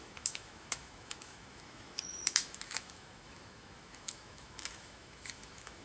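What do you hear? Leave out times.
Shell of a grilled prawn crackling and snapping as it is peeled by hand.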